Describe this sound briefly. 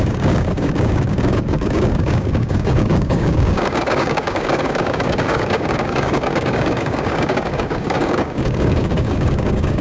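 Hobie Pro Angler 12 kayak's plastic hull being pedalled through thin pond ice, the sheet cracking and crunching continuously, over a low wind rumble on the microphone.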